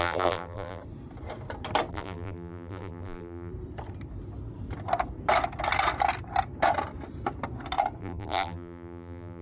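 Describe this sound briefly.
Small plastic toy pieces being handled and set down.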